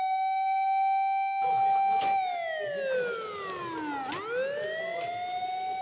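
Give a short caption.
High-pitched whine of a small electric RC car motor.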